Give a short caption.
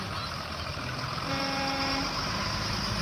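School bus driving past.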